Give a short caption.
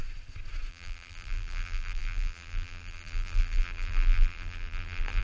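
Propain Tyee enduro mountain bike descending a rough dirt forest trail: tyres rolling over dirt and the bike rattling and knocking over roots and stones, with wind rumbling on the rider's camera microphone.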